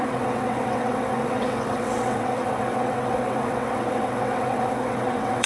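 Steady low electrical hum over faint room noise, with one sharp click near the end.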